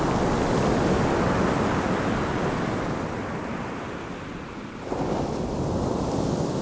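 Sea surf: waves breaking and washing up on a rocky shore. A little after four and a half seconds in, the surf gives way abruptly to a duller, steady rumbling noise.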